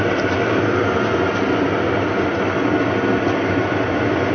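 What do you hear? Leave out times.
Steady roar of a gas burner firing a raku kiln.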